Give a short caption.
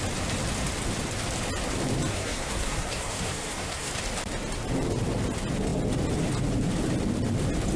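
Steady rain falling on wet ground.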